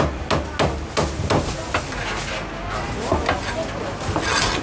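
Cleaver chopping roast meat on a thick round wooden chopping block: six sharp chops at about three a second, stopping about two seconds in.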